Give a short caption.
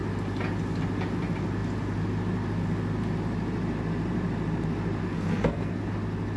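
JCB backhoe loader's diesel engine running steadily under load while the machine works to push over a tree, with a few short sharp knocks.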